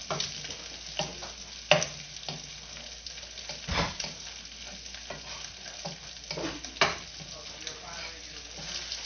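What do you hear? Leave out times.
Food sizzling steadily in a frying pan while it is stirred, with frequent sharp clicks and scrapes of the utensil against the pan.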